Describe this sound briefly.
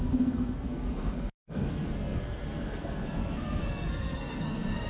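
Train running in the station, with a steady low hum and a whine of several tones.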